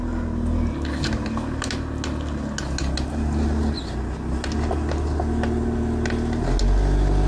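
Scattered light clicks and taps of a hand tool and metal parts while the bolts of a hydraulic clutch release bearing are fitted and tightened on the gearbox, over a faint steady hum. A louder low rumble comes in near the end for about a second.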